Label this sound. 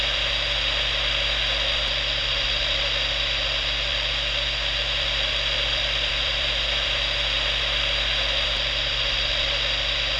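radio static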